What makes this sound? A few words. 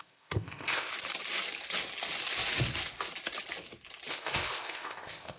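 hand mixer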